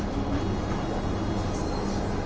FGC Catalunya Station
Train station; short distance service. Lunchtime on a Saturday.
Barcelona, 22 January, 14:30